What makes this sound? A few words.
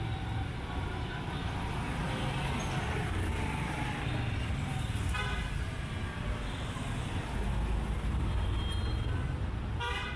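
street traffic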